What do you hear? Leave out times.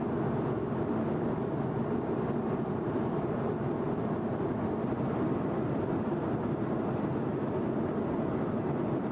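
Steady in-flight cabin noise of a CC-150T Polaris (Airbus A310-based) tanker: jet engine and airflow rumble heard from inside the aircraft.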